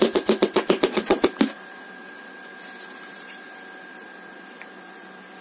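A rapid, even train of sharp clicks, about seven a second, that stops abruptly after a little over two seconds, followed by faint handling of a plastic speaker casing.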